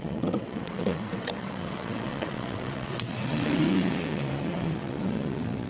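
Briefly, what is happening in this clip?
Street traffic and road noise heard from a moving camera, with a steady rumble that swells a couple of times as vehicles pass.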